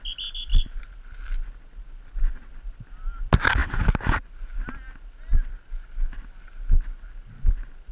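Crunching and rustling of movement through dry corn stubble, with low thumps about once a second and a loud rustle about halfway through. A brief high chirping call sounds near the start.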